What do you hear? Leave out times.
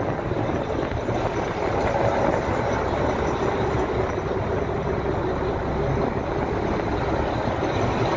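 JR Hokkaido KiHa 261 series diesel railcar train pulling slowly into the platform.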